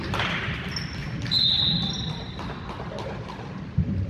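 Basketball being dribbled and bounced on a hardwood gym floor, with rubber sneaker soles squeaking on the boards in several high squeals. The longest and loudest squeal comes about a second in.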